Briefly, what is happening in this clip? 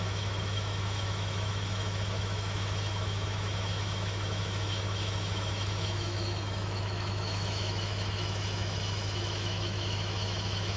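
Metal lathe running steadily with a low motor hum while a parting tool cuts into the spinning metal bar to part off a finished gear lever, with a faint high whine from the cut.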